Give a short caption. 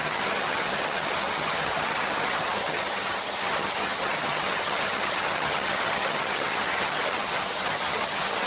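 Spotting-table steam gun blowing a steady, loud hiss of steam through the fabric, flushing the perborate bleach out so it leaves no white residue.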